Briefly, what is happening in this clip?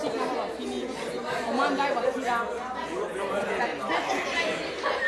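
Many students' voices talking over one another in a classroom, a steady chatter of group discussion with no single voice standing out.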